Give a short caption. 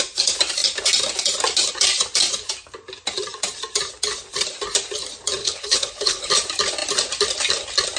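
Wire whisk beating a milk, egg, flour and sugar custard mixture in a plastic mixing bowl: rapid, uneven clicking and swishing strokes.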